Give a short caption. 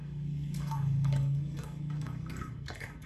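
Milk pouring from a carton into a glass.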